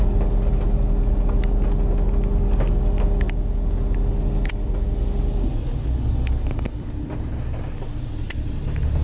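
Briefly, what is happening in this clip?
Strong wind buffeting a car, heard from inside the cabin, as a deep steady rumble with scattered taps of rain on the glass.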